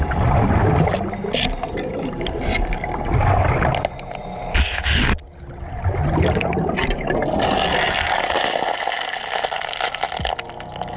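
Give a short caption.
Diver breathing inside a Kirby Morgan helmet underwater: the demand regulator hisses.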